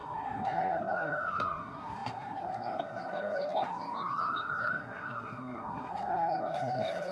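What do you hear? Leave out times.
Emergency vehicle siren wailing.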